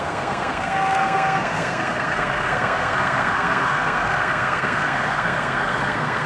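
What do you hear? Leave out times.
Sound-fitted model diesel locomotive playing a steady diesel engine sound as it runs.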